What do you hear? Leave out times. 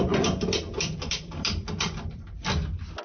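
Rapid ratcheting clicks of a hand PVC pipe cutter biting through a PVC condensate drain pipe, with rattling as the pipe is worked.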